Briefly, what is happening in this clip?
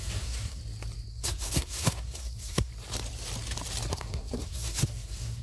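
Close-up rustling of leaves and scraping of loose soil, with scattered small crackles and clicks, as termite mushrooms are dug and pulled from the ground by hand. A steady low rumble runs underneath.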